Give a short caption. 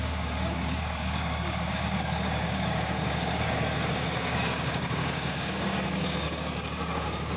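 Sonalika DI-50 RX tractor's diesel engine running steadily under load while pulling a rotary tiller through the soil, with the engine note and the tiller's churning noise.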